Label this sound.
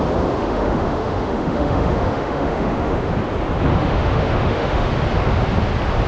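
ocean surf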